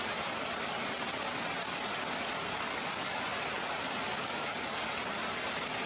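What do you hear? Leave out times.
Heavy rain falling steadily on forest leaves, an even, unbroken hiss.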